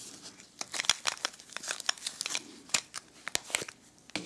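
Clear plastic sleeve crinkling and crackling in irregular bursts as coins in plastic capsules are drawn out of it by gloved hands.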